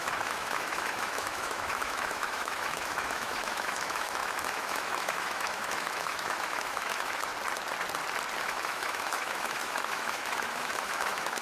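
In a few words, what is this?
audience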